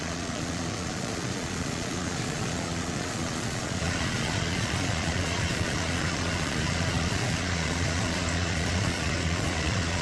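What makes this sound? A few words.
floodwater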